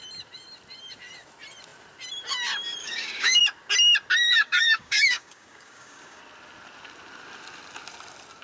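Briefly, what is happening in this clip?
Gulls calling in two runs of rapid, repeated yelping notes.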